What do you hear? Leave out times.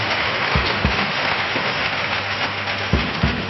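Audience applauding, the clapping slowly dying away.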